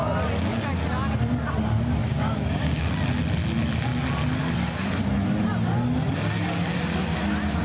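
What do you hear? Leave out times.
Several demolition derby cars' engines revving, their pitch rising and falling continually and overlapping.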